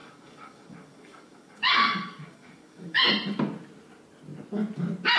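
Five-week-old puppy barking: three short, high yaps a second or two apart.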